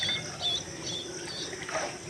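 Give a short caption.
A bird bathing in shallow water, splashing briefly a few times.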